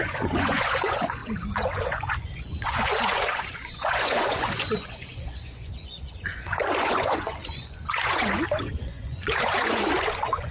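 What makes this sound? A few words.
water splashing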